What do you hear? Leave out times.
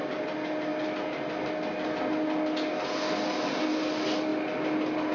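Electric metre-gauge railcar of the Lauterbrunnen–Mürren mountain railway running, heard from the driver's cab.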